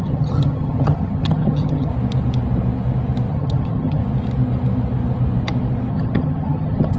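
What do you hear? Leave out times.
Scattered small clicks and taps over a steady low hum.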